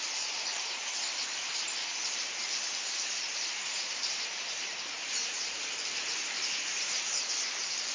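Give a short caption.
A large flock of birds calling all at once: a steady, continuous chatter of countless overlapping high chirps, with no single call standing out.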